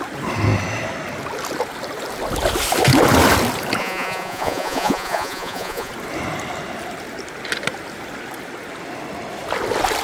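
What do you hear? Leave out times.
A person wading through a shallow, rocky river in sandals: water rushes steadily around the legs, with irregular sloshing splashes as the feet move through the current.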